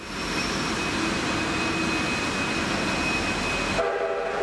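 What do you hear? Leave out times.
Steady din of a large railway station under its roof, with a Victorian Railways K class steam locomotive standing at the platform hissing steam.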